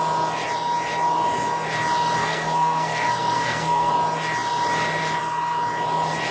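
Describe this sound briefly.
Handheld hair dryer running steadily: a rush of blowing air over a steady, high motor whine. The airflow flutters briefly a few times.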